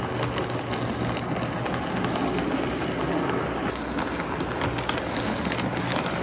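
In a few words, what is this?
model train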